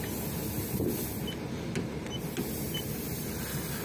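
Paint-thickness gauge probe tapped against the car's body panels: a few light taps, the loudest about a second in, over a steady background hiss.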